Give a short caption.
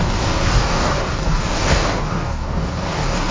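Hurricane-force wind and driving rain, a loud steady rush of noise that swells and eases in gusts, heard from inside a vehicle with rain striking it.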